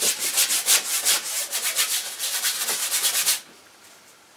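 Bristle paintbrush scrubbing oil paint onto a stretched canvas in quick, repeated back-and-forth strokes while building up a thick paint layer. The scrubbing stops about three and a half seconds in.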